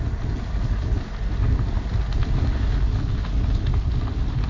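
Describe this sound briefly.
Wind buffeting an action camera's microphone on a moving bicycle: a steady, loud low rumble.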